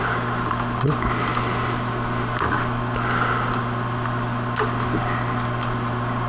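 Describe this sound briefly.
Sharp computer mouse clicks, about eight of them spaced irregularly, as anchor points and handles are clicked and dragged in a drawing program. A steady low electrical hum runs underneath.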